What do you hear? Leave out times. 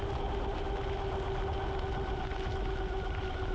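Ariel Rider Grizzly e-bike's electric motor whining steadily at about 32–34 mph, over low wind rumble on the microphone and tyre hiss on the wet road.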